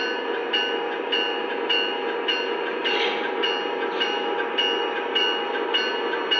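Lionel Amtrak Acela model train's onboard sound system ringing a bell evenly, a little under two strokes a second, over a steady running hum as the train moves along. A brief hiss comes in about three seconds in.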